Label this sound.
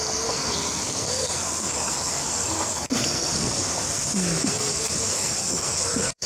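stream water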